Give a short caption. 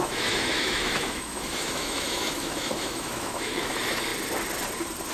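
Indoor room tone with a steady hiss and a thin high whine.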